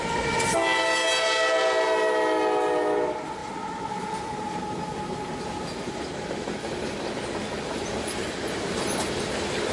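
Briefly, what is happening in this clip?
CSX GE AC4400CW diesel locomotive sounding its horn in the grade-crossing pattern: long, long, short, long.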